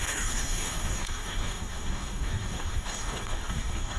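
Wind buffeting the microphone: a loud, low, fluctuating rumble, with one sharp click about a second in.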